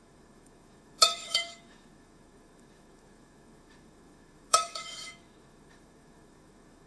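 A spoon clinking against a ceramic plate: two sharp, ringing clinks about three and a half seconds apart, the first followed closely by a lighter tap.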